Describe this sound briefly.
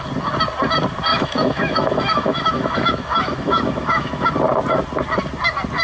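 A flock of waterbirds calling continuously, many short overlapping calls with no pause.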